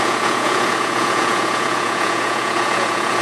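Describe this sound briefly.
Tractor diesel engine idling steadily, a continuous hum with a fixed pitch.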